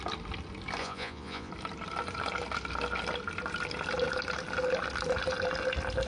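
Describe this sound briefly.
Water pouring into a plastic bottle.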